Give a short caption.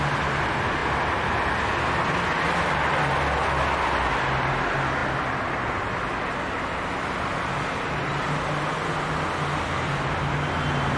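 City traffic on a wet street: a steady hiss of tyres on wet pavement over a low engine hum, swelling and fading slowly as vehicles pass.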